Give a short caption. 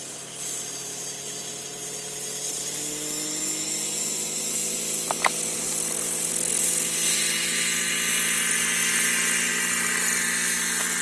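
Glow-fuel (nitro) RC helicopter engine and rotor running steadily.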